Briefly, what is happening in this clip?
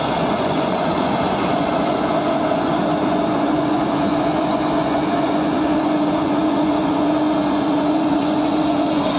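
John Deere W70 combine harvester, with its 100 hp engine, running under load while cutting and threshing rice.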